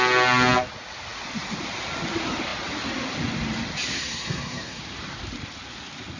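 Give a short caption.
Articulated lorry's diesel engine growing louder as it approaches.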